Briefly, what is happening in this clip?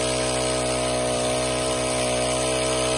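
Small portable water pump's Honda four-stroke engine running steadily at high speed, pumping, with the rush of its discharge jet spraying into the water.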